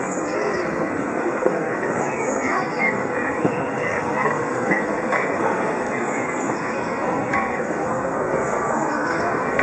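Outdoor park ambience: birds chirping in short repeated calls every couple of seconds over a steady background murmur.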